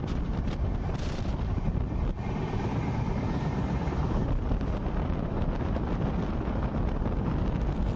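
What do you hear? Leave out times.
Wind rushing over the microphone held out of a moving passenger train's open door, over the steady rumble of the coach running on the track with scattered clatter.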